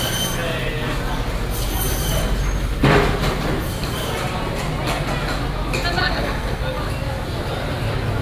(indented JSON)
{
  "title": "二水鄉綜合市場, Ershui Township - Public retail market",
  "date": "2018-02-15 08:59:00",
  "description": "Walking in the Public retail market, lunar New Year, Traffic sound, Bird sounds\nBinaural recordings, Sony PCM D100+ Soundman OKM II",
  "latitude": "23.81",
  "longitude": "120.62",
  "altitude": "87",
  "timezone": "Asia/Taipei"
}